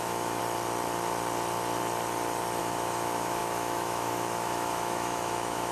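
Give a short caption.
Small water-cooled portable high-pressure air compressor running steadily with a loud, high-pitched whine, almost 110 decibels on a sound meter.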